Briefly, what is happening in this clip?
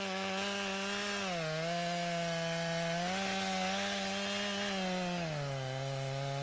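Two-stroke chainsaw running at high revs while cutting into the base of a standing hardwood tree.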